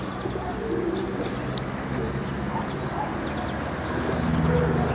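Pigeons cooing in short low phrases, with small birds chirping now and then, over a steady low rumble.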